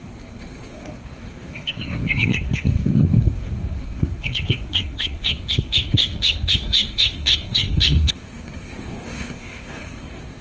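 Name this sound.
duckling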